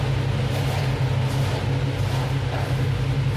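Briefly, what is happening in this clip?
A steady low hum with scattered knocks and clicks of things being handled.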